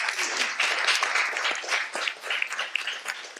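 A room full of people applauding, a dense patter of hand claps that is strongest in the first half and thins out toward the end.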